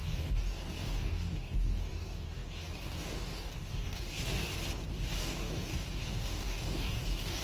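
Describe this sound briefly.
Heavy rain beating on a minivan's windshield and roof, heard from inside the cabin over a steady low rumble of tyres on a flooded road.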